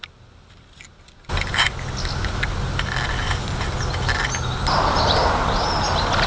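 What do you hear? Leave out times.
Fly rod and reel being handled: a few faint clicks.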